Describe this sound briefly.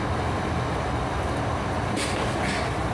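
Steady hum of a wall-mounted air conditioner running, with a few sharp clicks.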